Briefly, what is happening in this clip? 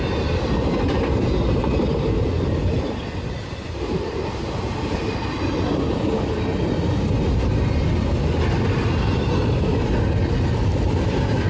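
Double-stack container well cars of a freight train rolling past a grade crossing. Their steel wheels make a steady rumble and clacking on the rails.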